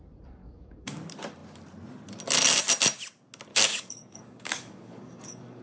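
Clanking and scraping of heavy steel parts and tools on the tractor's front planetary hub. One loud clatter comes about two seconds in, then several sharper metallic knocks, a couple of them ringing briefly.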